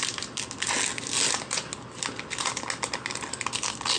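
Crinkling of a foil Magic: The Gathering booster-pack wrapper being handled, a run of irregular crackles.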